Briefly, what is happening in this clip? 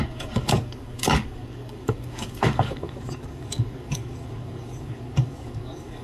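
Sharp metallic clicks and clinks of locking pliers (vise grips) gripping and turning a steel stud as it is screwed into the tapped end of a metal rod held in a bench vise.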